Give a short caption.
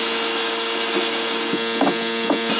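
Sandblast cabinet's blast gun hissing steadily as it strips red paint off a steel hand tool, over a steady low hum, with a few short knocks.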